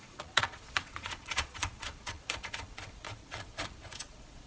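Screwdriver undoing a small screw in a laptop's plastic base: a run of faint clicks and ticks, about four a second, that stops shortly before the end.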